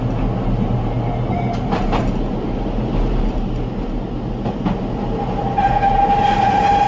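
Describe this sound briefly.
Electric train running on its rails: a steady rumble throughout.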